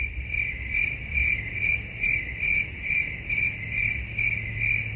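Insect chirping, cricket-like: a steady high-pitched trill that swells in a regular pulse a little over twice a second.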